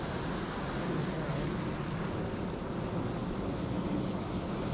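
Surf washing in on a beach, with wind buffeting the microphone.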